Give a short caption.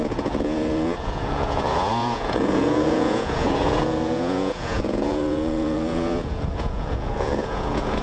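Two-stroke dirt bike engine being ridden on a rough trail, its pitch rising and falling again and again as the throttle is blipped on and off.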